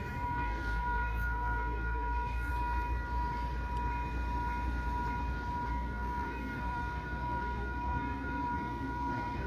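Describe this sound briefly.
Railroad grade-crossing bell ringing steadily over the low rumble of an approaching freight train led by General Electric diesel locomotives.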